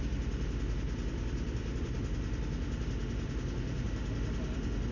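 Boat's engine running steadily, a continuous low rumble.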